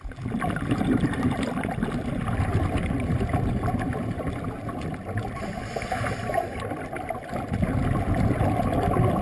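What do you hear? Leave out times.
Scuba diver's exhaled bubbles gurgling from the regulator, heard underwater, in long noisy stretches with quieter pauses between breaths.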